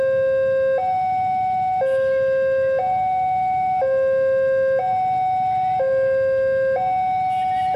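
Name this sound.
level crossing alarm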